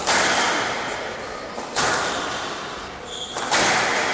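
Squash rally: three loud smacks of ball on racket and walls, about a second and a half to two seconds apart, each echoing in the hall.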